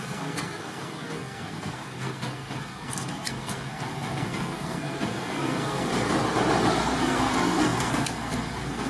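Hand tin snips cutting thin sheet metal, with a few short sharp snips. Under them a steady rumble swells for a few seconds near the end and then fades; it is the loudest thing heard.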